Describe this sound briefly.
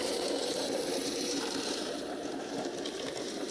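Model railway goods train running along the track.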